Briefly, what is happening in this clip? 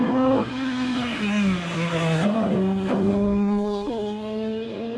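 Peugeot 306 GTI-6 (S16) 2.0-litre 16-valve four-cylinder engine accelerating hard as the car drives past. The engine note climbs steadily in pitch and drops back sharply at each upshift, several times over.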